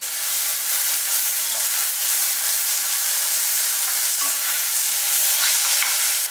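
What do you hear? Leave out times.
Seaweed fulvescens (maesaengi) sizzling as it is stir-fried in sesame oil in a stainless steel pot, stirred with a wooden spoon.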